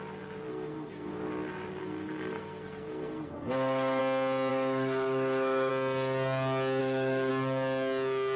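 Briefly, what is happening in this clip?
Ships' horns or whistles sounding one after another.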